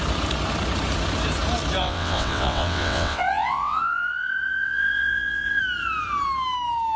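Loud rushing noise of wind and floodwater on an amateur recording, then, about three seconds in, a siren rises in one slow wail, holds its pitch for about two seconds and falls away.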